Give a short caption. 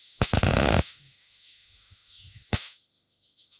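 Homemade high-voltage electric mouse trap's generator module hissing with a faint high whine, broken by several loud cracks of sparks arcing across the trap's bare wires.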